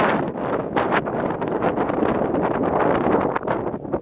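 Wind buffeting the microphone, a steady rough rumble, with a few short knocks about a second in.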